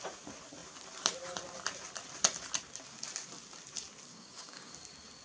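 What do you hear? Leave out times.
Silicone spatula stirring flour into thick wet cake batter in a plastic mixing bowl, with soft scraping and scattered light clicks and taps as it knocks the bowl.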